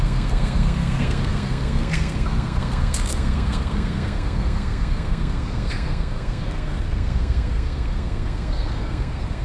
in the Park, Bird calls, Traffic Sound